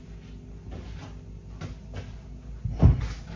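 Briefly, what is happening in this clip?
Pneumatic nail gun firing single nails through OSB sheathing into the wall framing.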